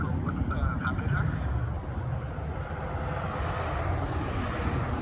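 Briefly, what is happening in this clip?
Multi-lane highway traffic.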